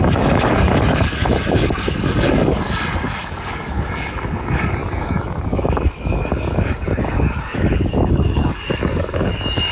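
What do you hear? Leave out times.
K102G4 jet turbine of a Top RC Cougar model jet in flight: a steady high turbine whine over jet roar that drifts in pitch.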